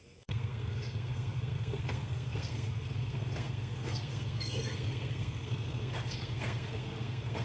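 Diesel locomotive running steadily as it hauls a rake of passenger coaches out of the station, a deep even rumble starting abruptly just after the start, with scattered clicks and knocks and a brief high squeal about halfway through.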